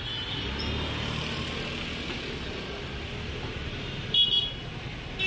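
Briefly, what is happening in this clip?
Street traffic with vehicle horns honking.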